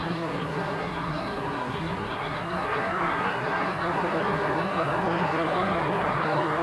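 Short SC7 Skyvan 3's twin Garrett TPE331 turboprops and propellers running steadily as the aircraft rolls along the runway after landing, growing a little louder near the end. Small birds chirp throughout.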